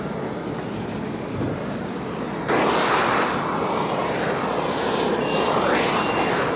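Hand-held propane torch burning with a steady rush of flame, louder from about two and a half seconds in, as it heats geotextile fabric to tack it to itself.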